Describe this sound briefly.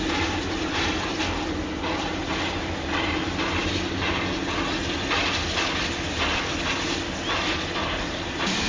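Steam locomotive working, its exhaust beating in a rapid rhythm as it hauls loaded sugar cane wagons.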